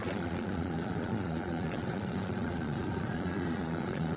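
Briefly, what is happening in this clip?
Steady drone of a boat's engine with the wash of water and wind.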